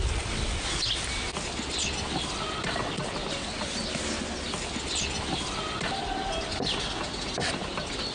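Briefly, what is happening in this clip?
Sharp, scattered knocks of a metal dough scraper on a wooden board as a mass of dough is cut, over faint bird chirps.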